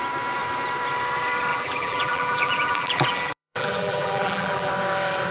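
Steady buzzing and droning of grassland insects in several pitches. A few sharp clicks come about two and a half seconds in, then the sound drops out for a moment at a splice and resumes much the same.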